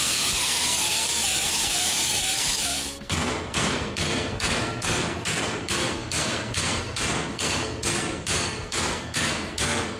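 An electric grinder cutting into steel sheet metal, with a high whine that wavers in pitch; it stops abruptly about three and a half seconds in. Then a hammer strikes the steel panel in a steady rhythm of about three blows a second, shaping a lower cowl patch.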